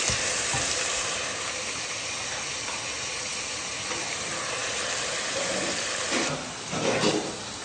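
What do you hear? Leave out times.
Sliced onions sizzling in hot oil, stirred with a wooden spoon that knocks against the metal pot from time to time.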